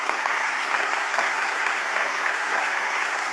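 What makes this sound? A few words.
applause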